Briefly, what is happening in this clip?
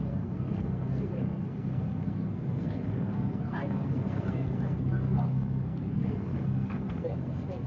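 Low, steady engine drone of a boat on the harbour water, with faint voices in the background.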